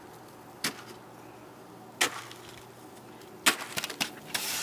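Snow shovel scooping and scraping packed snow: single short swishes roughly every second and a half, then a quicker run of strokes and a longer scrape near the end.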